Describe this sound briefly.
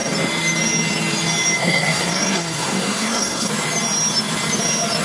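Bandsaw running and cutting through a wooden board: a steady motor hum under the rasp of the blade in the wood.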